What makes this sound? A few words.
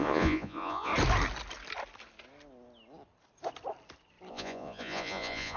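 eggshell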